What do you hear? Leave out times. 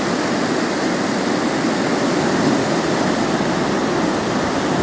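Small Mediterranean waves breaking and washing up a sandy beach: a steady rushing surf that swells slightly now and then.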